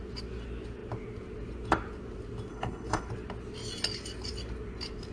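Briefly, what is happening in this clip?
Metal spoon clinking and scraping against a ceramic bowl while stirring dry ground spices.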